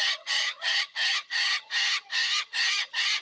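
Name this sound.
cockatoo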